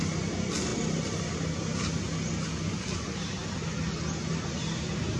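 Steady low mechanical hum over a constant background noise, with a few faint ticks.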